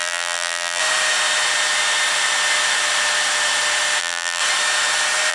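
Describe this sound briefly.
Milwaukee portable bandsaw, set up as a vertical bandsaw, running with a steady whine while cutting small pieces of 3/16-inch O1 tool steel.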